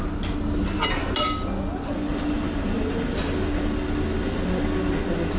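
Steady low rumble of a moving vehicle, with one sharp metallic clink about one and a half seconds in.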